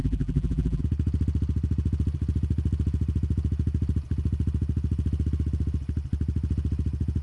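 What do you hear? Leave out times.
Honda Trail 125 (CT125) single-cylinder engine running through a Yoshimura Race Straight Cyclone straight-through full exhaust, idling steadily.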